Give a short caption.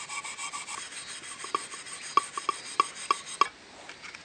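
A toothbrush scrubbing grime off the metal parts of an old Hitachi Koki polisher (its motor field coil and aluminium gear housing), in several separate stretches of steady brisk rubbing that start and stop abruptly.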